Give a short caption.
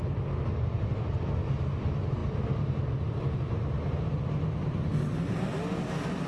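Several winged sprint car engines running together as the field laps a dirt oval.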